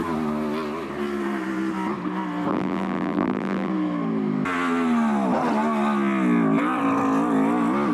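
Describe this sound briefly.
Wolf Thunder E2SS 1000 hillclimb prototype's 1000 cc motorcycle-derived engine revving hard, its pitch climbing and dropping again and again through quick gear changes and lifts for the bends.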